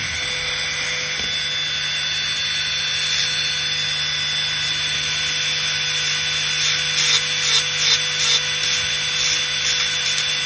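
High-speed dental handpiece with a fissure bur running steadily, bevelling the cavosurface margins of a class V cavity in a plastic typodont incisor. Several brief louder spurts come near the end.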